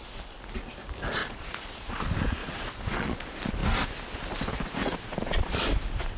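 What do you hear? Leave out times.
A quiet pause outdoors: faint background hush with a few short, soft hissy sounds and some faint rustling, with no words spoken.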